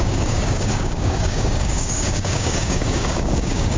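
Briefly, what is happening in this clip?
Loaded double-stack intermodal well cars rolling past close by: a steady, loud noise of steel wheels running on the rails.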